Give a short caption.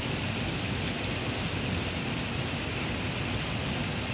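Steady rushing and splashing of water from pond aerators churning the surface.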